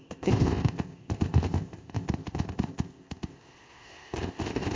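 Fireworks display: aerial shells bursting in a dense, rapid volley of sharp bangs. The volley thins for a moment about three and a half seconds in, then a second loud volley of bangs follows near the end.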